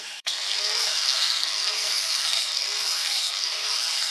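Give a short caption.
Electric power tools in turn, each a high motor whine: a small lathe turning a wooden machete handle, its pitch sliding slowly down.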